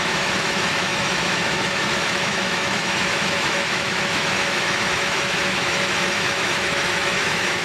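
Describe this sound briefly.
The A-10 Thunderbolt II's two General Electric TF34 turbofan engines running at taxi power: a steady rush with a high whine held at an even pitch.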